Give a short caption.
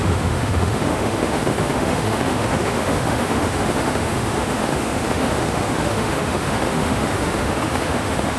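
Heavy rain falling steadily on a paved street, an even hiss.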